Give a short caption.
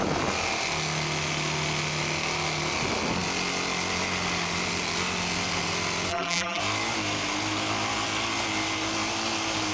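Side-by-side UTV engines running across sand, the revs rising and falling again and again, with a steady high whine throughout.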